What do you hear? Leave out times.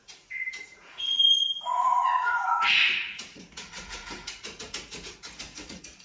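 Sulphur-crested cockatoo giving a few short clear whistles.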